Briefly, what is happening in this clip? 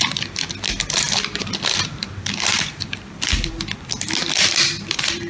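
Gold 3x3 mirror cube being speed-solved by hand: its plastic layers turn fast in rapid, irregular clicks and clacks, with a few dull knocks mixed in.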